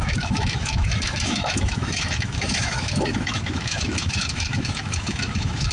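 Engine and road noise inside the cabin of a moving truck, a low, uneven rumble.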